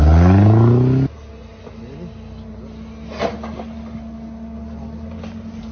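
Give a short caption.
An off-road vehicle's engine revving hard in repeated surges, rising and falling, as it claws up a steep muddy slope.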